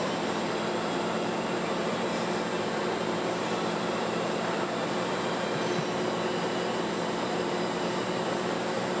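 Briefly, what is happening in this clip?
Screw press with a slotted barrel cage running steadily while pressing liquid out through the cage: a continuous mechanical hum with several steady low tones.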